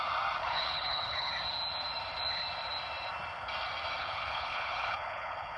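Model steam locomotive running slowly past with a train of tank wagons: an even hiss with no bass, as from a small speaker or running gear, with a thin high steady whine for about two and a half seconds partway through.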